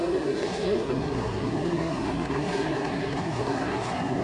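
A Formula Offroad buggy's engine held at high, nearly steady revs as it climbs a steep loose-gravel slope, wheels spinning and throwing gravel. The revs dip briefly just after the start, then climb back and hold.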